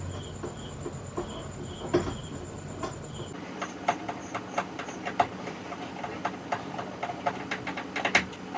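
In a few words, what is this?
hand handling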